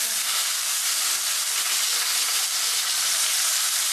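Two torpedo scad frying in hot oil in a pan: a steady, loud sizzle and hiss.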